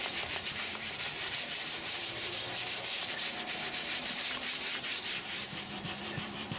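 Dry cloth rubbing conditioner into a leather car seat in quick circular strokes: a fast, rhythmic swishing scrub.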